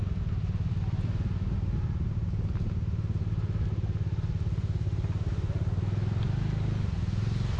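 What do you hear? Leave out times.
Bajaj Dominar 400's single-cylinder engine and exhaust running steadily under way on a ride, a strong even low drone.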